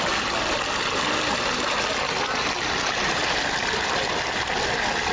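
Steady rush of water pouring and circulating in a turtle tank.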